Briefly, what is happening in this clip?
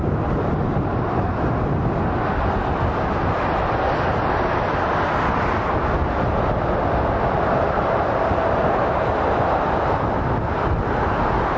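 Steady motorway traffic noise: lorries and cars passing at speed on a multi-lane motorway, their tyres and diesel engines blending into one continuous low rumble.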